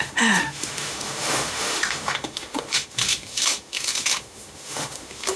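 Crinkling and crackling of a plastic wrapper handled close to the microphone, as a run of irregular sharp clicks. A brief voice sound comes just under half a second in.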